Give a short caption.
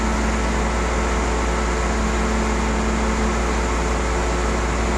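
Mobile crane's engine running steadily during a lift, with a deep low hum.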